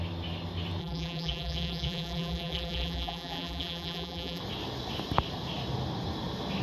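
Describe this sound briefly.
Birds chirping in quick repeated bursts.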